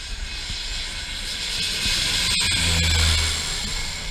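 Small twin-engine propeller plane passing low overhead on landing approach: engine and propeller noise swells to a peak about three seconds in, then fades.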